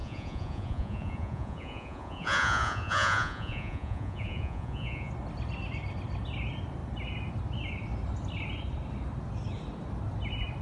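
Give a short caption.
Crow cawing.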